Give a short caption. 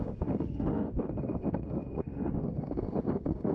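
Small waves lapping and slapping against an aluminum jon boat's hull in quick irregular knocks, over a steady rumble of wind on the microphone.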